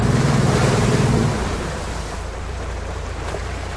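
All-wheel-drive SUV driving through slush and water: the engine runs under load over a steady hiss of tyres churning and splashing. The engine note fades about one and a half seconds in, leaving mostly the splashing hiss.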